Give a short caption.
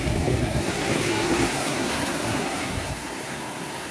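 Small sea waves breaking and washing up a sandy shore.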